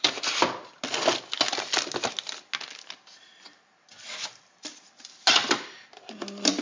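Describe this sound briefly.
Plastic bags of wrapped hard candies crinkling as they are handled and packed into a wooden drawer, in long stretches with short pauses.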